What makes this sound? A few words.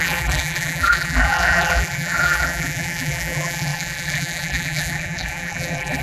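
rooster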